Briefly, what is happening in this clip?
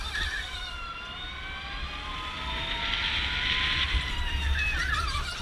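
Electric go-kart motors whining from the driver's kart and others on track, the pitch climbing and falling again and again as the karts speed up and slow for corners, over a low rumble from the tyres and chassis on concrete.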